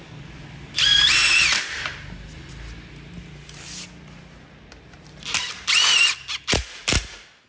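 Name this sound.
angle grinder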